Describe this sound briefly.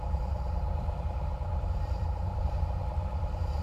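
Catamaran cruiser's engine running steadily under way: a constant low drone with a steady whine over it.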